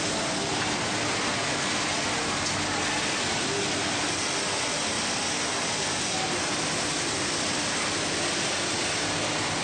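Steady workshop machinery noise in a garment factory: a continuous rushing hiss with a faint constant hum underneath, even and unbroken throughout.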